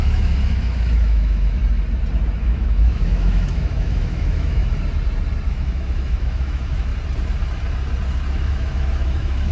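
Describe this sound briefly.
Engine rumble of a Foton Tornado light truck, heard from inside the cab while it is driven and manoeuvred.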